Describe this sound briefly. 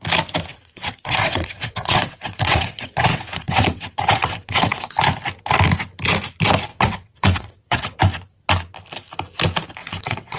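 Slime being squeezed and pressed by hand, giving rapid crackling and popping clicks.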